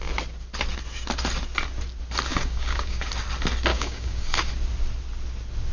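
Paper crinkling and rustling as a folded instruction leaflet and a notice card are handled, a run of short crackles for the first four or five seconds, then quieter.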